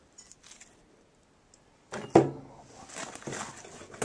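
Camera handling noise: a single knock about two seconds in, then rustling with small clicks.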